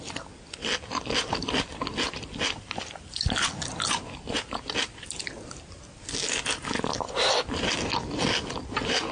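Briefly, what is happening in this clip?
Close-miked biting and chewing of juicy tomato slices topped with whipped cream: wet, crackly mouth sounds in irregular runs with short pauses.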